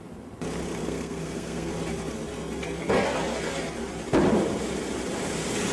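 A small engine running steadily over the rush of spillway whitewater, cutting in suddenly just under half a second in. Two sharp impacts land about a second apart in the middle.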